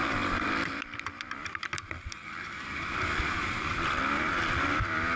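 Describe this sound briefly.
Motocross bike's engine heard close up from a camera on the bike, revving hard and rising and falling in pitch as it is ridden round the track. The throttle is chopped suddenly a few times, with short dips in level.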